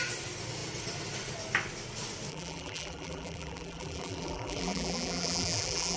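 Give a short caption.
Large aluminium pot of milk at a boil on a gas stove, bubbling and hissing steadily as a spatula stirs through it.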